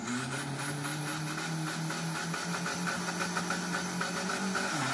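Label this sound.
pickup engine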